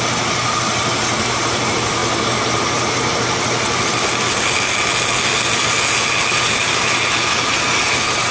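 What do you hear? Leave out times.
Vertical bandsaw running and sawing a block of wood.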